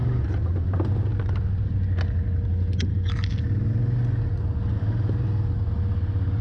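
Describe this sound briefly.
A quad (ATV) engine running steadily under way over rough ground, with occasional sharp knocks and scrapes as the machine pushes through brush.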